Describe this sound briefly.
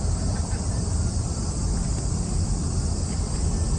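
Steady, high-pitched chorus of insects chirring in the trees, with a low rumble underneath.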